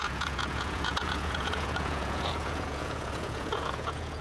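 1919 Ford Model T's four-cylinder side-valve engine running steadily as the car arrives, with a few sharp clicks in the first second or so.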